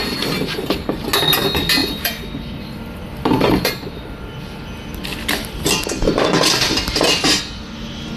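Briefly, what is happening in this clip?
Plastic wrapping crinkling and rustling as it is pulled off a rack's metal tubes, with the tubes clinking and knocking against each other and the board again and again.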